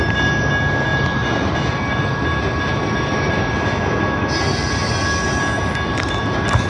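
Freight train of autorack cars rolling past, a steady rumble of wheels on rail with a thin, steady high-pitched wheel squeal over it. A few sharp clicks come near the end.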